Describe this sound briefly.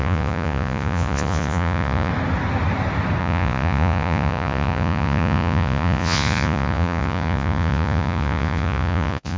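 Steady low rumble of road traffic, with a few brief high hisses over it.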